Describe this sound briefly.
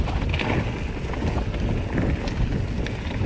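Wind rushing over the microphone while a mountain bike rattles down a rough trail, with a constant low rumble and many small clicks and knocks from the bike and tyres.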